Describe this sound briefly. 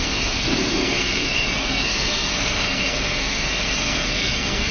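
Steady whirring hiss of workshop machinery running.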